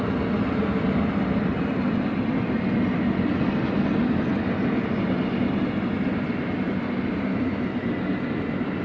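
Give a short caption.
A passing train rolling on rails.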